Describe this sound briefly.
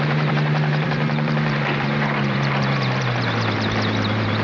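Bell 47 helicopter's engine and rotor running steadily.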